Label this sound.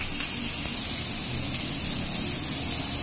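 frying fish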